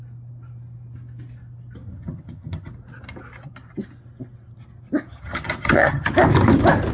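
Dogs barking and yelping excitedly. The sound starts about halfway through and grows loud, with the sharpest cries near the end, over a faint low hum.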